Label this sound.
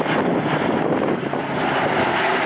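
turboprop aircraft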